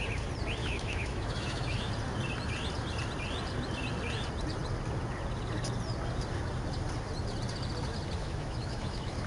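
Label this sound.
songbirds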